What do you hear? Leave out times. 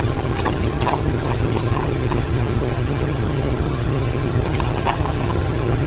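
A steady low mechanical hum, like a fan or air conditioner, with a scattering of light clinks as a metal spoon knocks against a glass jar and scoops rye flour into it.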